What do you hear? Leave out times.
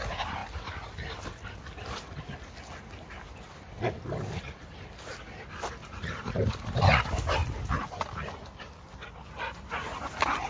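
Boxer dogs panting hard during rough play, mouthing at a hand, with a few loud thumps.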